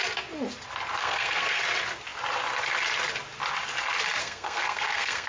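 Raw peanuts poured from a bowl into a frying pan of hot oil, rattling and clattering into the pan in a series of short bursts about half a second apart.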